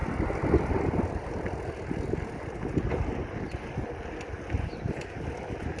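Wind buffeting the microphone over the rumble of bicycle tyres rolling along the trail while riding.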